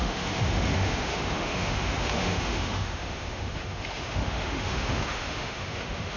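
Small waves lapping and washing up onto a sandy beach, with wind buffeting the microphone.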